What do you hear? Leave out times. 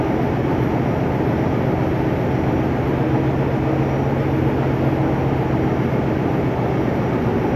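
Marine diesel generator engines running steadily in a ship's engine room: a loud, even engine noise made of a fast continuous firing pulse over a low steady hum, with no change in speed or load.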